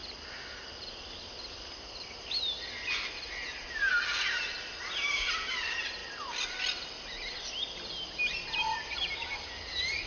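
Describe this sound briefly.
Outdoor nature ambience: birds chirping in short, scattered calls over a steady high-pitched insect drone.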